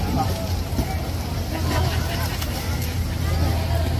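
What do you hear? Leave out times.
Busy street-food market ambience.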